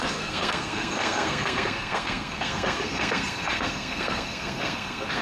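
Freight cars rolling past on the rails, the wheels clacking irregularly over rail joints under a steady rumble, with a faint thin high squeal from the wheels.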